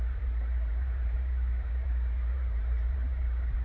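A steady low hum under a faint even hiss, unchanging throughout: background noise from an open microphone on a video call.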